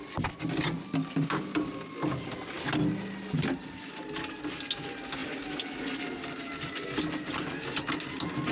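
A small machine running with a steady hum, broken by irregular clicks and knocks.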